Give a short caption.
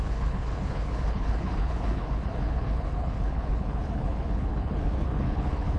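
Union Pacific diesel-electric locomotives running close by with a steady, heavy low engine rumble as the units creep slowly along the track.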